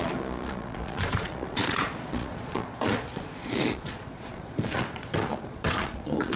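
Footsteps crunching and scuffing over debris on the floor: an uneven series of steps, the loudest about two seconds in.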